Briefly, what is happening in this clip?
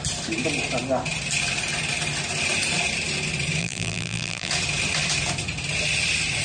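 Mountain bike chain and drivetrain whirring as the crank is turned by hand, with a few clicks along the way.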